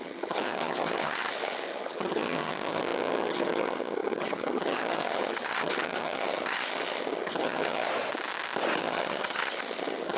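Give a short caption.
A 200-gram consumer fireworks cake firing a long rapid run of shots and bursts, one after another, with crackling between them.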